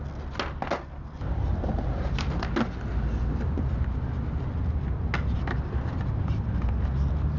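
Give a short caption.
Skateboard wheels rolling on concrete with a low rumble, broken by a dozen or so sharp wooden clacks of the board popping and landing, spread unevenly through the run.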